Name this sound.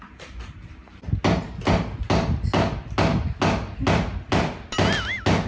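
hammer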